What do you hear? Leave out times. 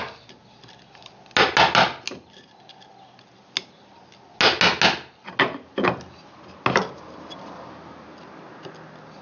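Wooden mallet striking a narrow chisel to chop a small square mortise in a hardwood panel: sharp taps in short groups of two to five, with pauses between groups.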